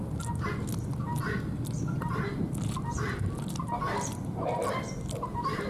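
Chickens clucking and small birds chirping, a steady scatter of short calls throughout.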